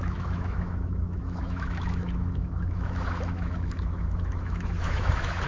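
Small waves lapping and washing over a pebble beach, swelling twice, over a low steady rumble.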